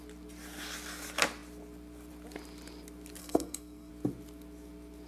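Hardcover picture book being closed and stood upright: a brief rustle of paper, then three sharp knocks from the boards and cover. A faint steady electrical hum runs underneath.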